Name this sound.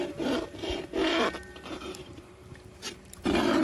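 spoon scraping pot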